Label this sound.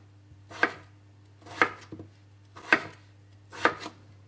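kitchen knife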